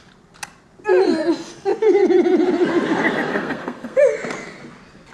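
A young woman laughing hard, breaking into a long fit of rapid, pulsing laughter with a high squeal near the end. Two sharp clicks come just before it.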